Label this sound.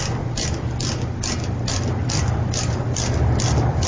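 ratchet wrench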